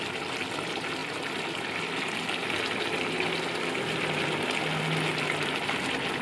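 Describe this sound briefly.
Chunks of pork simmering in a brown braising sauce in a pan: a steady bubbling and sizzling.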